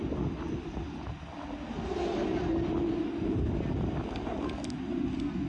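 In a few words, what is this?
crowd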